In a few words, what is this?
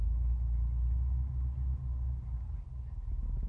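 vehicle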